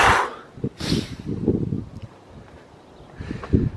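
Two loud, hissing breaths close to the microphone, about a second apart, followed by soft knocks and a dull thud near the end.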